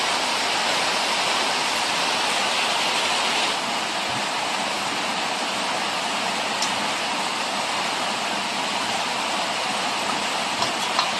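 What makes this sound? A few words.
rain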